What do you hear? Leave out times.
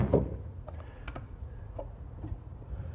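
Hand ratchet wrench clicking and metal tools clinking as bolts are tightened on a bronze mast partner, in scattered bursts of clicks and knocks.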